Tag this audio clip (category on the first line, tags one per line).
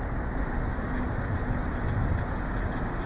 Soundscapes > Nature
data-to-sound
field-recording
phenological-recording
modified-soundscape
natural-soundscape
raspberry-pi
weather-data
alice-holt-forest
sound-installation
Dendrophone
nature
artistic-intervention
soundscape